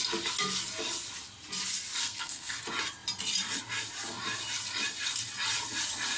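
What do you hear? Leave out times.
Nylon slotted spoon stirring milk and sugar in a nonstick pot.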